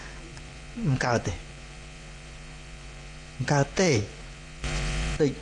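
Steady electrical mains hum in the recording during a pause in a man's speech, broken by a few short spoken syllables. About four and a half seconds in there is a brief burst of noise lasting about half a second.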